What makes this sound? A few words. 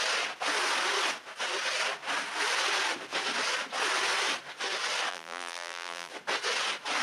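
carpet scrubbing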